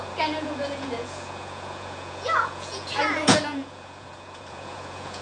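Girls' short vocal sounds and exclamations without clear words, with a sharp knock about three and a half seconds in, over a steady low hum.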